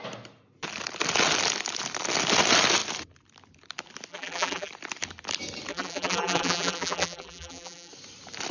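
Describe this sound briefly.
Plastic bag of wrapped chocolate pralines crinkling as it is handled and turned over, in long spells with short pauses.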